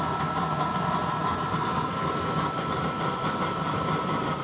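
12-volt high-speed blower running steadily with a thin whine, forcing air into a used-oil stove's burner that is burning strong with a blue flame under a pan.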